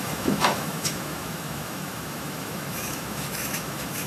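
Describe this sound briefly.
Large sharp scissors snipping through a gathered bunch of tulle ribbon ends to trim them even. The cuts are quiet, short and irregular, some in quick pairs, with pauses between them.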